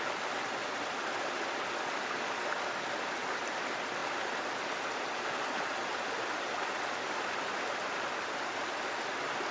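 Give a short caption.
Small waterfall, a thin curtain of water falling onto rocks and into a pool, splashing steadily without change.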